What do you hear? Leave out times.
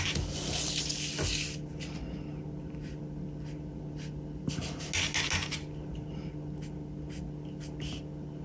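Sponge dabber dabbing ink onto paper.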